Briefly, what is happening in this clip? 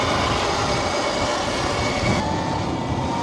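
An electric dirt bike being ridden: a steady motor whine over rushing wind noise.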